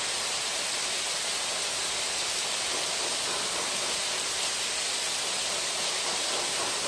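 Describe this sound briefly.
Gas torch flame hissing steadily as it heats a silver ring for soldering.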